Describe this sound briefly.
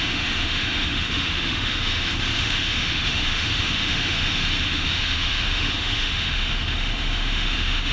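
Motorcycle engine running steadily, with a steady rushing noise over it and no clear changes in engine speed.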